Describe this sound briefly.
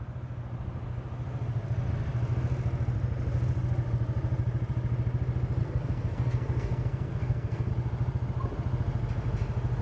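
Small motorbike engine running under way, with steady wind and road noise.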